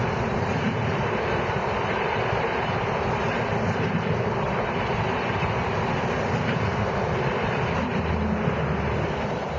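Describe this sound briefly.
Passenger train's LHB coaches rolling past close by on the adjacent track: a steady, loud rumble of wheels on rail.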